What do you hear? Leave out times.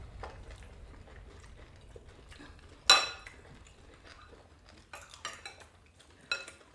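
Cutlery clinking against plates and bowls while people eat: scattered short ringing clinks.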